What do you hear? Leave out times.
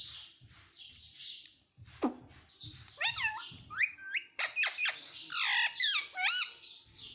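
Indian ringneck parakeet chattering and chirping almost without pause.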